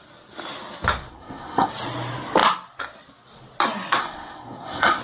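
Long rolling pin rolling out a sheet of black biscuit (cold porcelain) clay on a stone countertop: faint rolling rustle with several sharp, irregular knocks, the loudest about two and a half seconds in.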